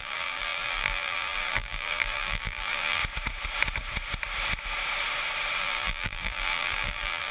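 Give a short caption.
Wind rushing over a camera mounted on an engineless soapbox racer, with its wheels rolling and rattling on asphalt as it coasts downhill.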